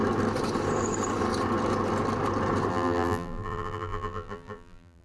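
Drill press motor running steadily with the bit raised clear of the work, then switched off a little after three seconds in and winding down with a fading, pulsing whir.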